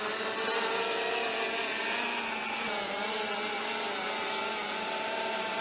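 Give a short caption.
Quadcopter drone's motors and propellers making a steady, loud whining buzz of several tones that waver slightly in pitch as it lifts off and flies.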